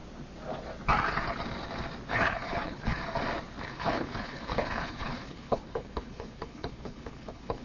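Metal gas sphere lowered into a beaker of melting ice and water, stirring up a few seconds of sloshing and crunching ice. This is followed by a run of light clicks, about four a second.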